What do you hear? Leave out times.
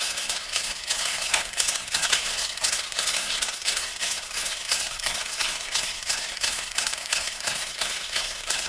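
Knitking Compuknit III (KG-93) motorised garter carriage travelling along the needle bed, knitting rows of 2x1 ribbing.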